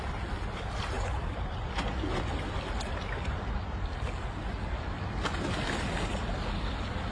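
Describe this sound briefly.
Sea water lapping and sloshing against shoreline rocks over a steady low rumble of wind.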